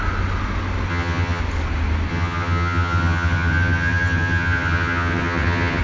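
Emergency vehicle siren in wail mode, heard from inside a car: one tone rising slowly and then falling, about once every four seconds, over a steady low rumble.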